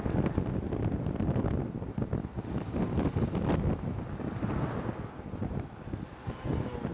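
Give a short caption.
Wind buffeting a fast-moving microphone, mixed with the rumble of longboard wheels rolling on asphalt, with irregular sharp crackles.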